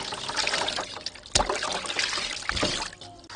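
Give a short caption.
Water pouring and splashing over whole fish as hands rub and rinse them in a stainless steel bowl.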